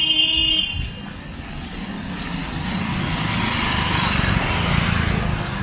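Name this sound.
vehicle horn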